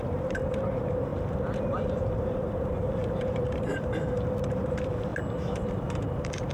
the wind sings in the metal fence, people passing by
(SD702, Audio Technica BP4025)